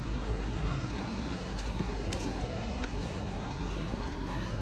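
Steady rumble of city street traffic, with a few faint clicks about two to three seconds in.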